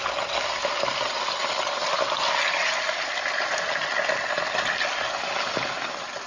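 Raw chicken pieces sizzling steadily in hot oil in a pan as more pieces are added, with a few light knocks.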